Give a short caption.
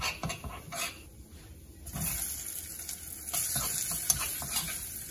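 A spoon clinking and scraping chili-flake and sesame-oil paste from a small bowl into a pot on the stove.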